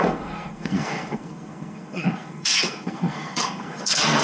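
Short scraping and rustling noises of dumpster debris being shifted as a large sheet of painted steel is pulled up by a gloved hand, the loudest and longest near the end.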